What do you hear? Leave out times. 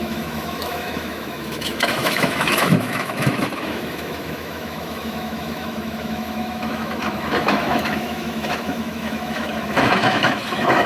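SANY SY225 excavator's diesel engine running steadily under load, with loud crashes and clatters of broken rock several times as the bucket digs stone and tips it into a Tata Prima dump truck's steel bed.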